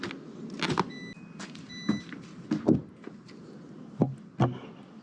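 Hands handling a carbon-fibre motorcycle helmet and a plastic intercom mount: a string of irregular clicks and knocks, the loudest about three seconds in. Two brief faint high tones come through between one and two seconds in.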